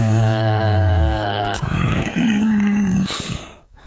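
A deep, drawn-out groaning voice, then a shorter, higher groan a little past the middle, the kind of groan given to a zombie or monster.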